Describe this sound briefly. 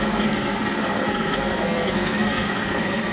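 Van de Graaff generator running steadily, its motor and belt making an even mechanical hum while it charges the dome.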